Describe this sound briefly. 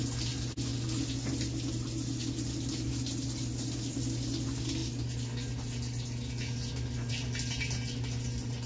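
Top-load vertical modular washer in self-diagnostic mode, with a steady low hum throughout.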